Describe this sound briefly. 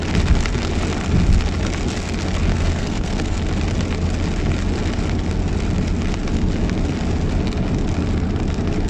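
Heavy rain hitting a moving car, heard from inside the cabin, over a steady low rumble of tyres on the wet road.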